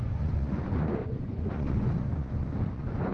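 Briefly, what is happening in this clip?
Wind from the airflow of paragliding flight buffeting the camera's microphone: a loud, steady low rush that swells and eases.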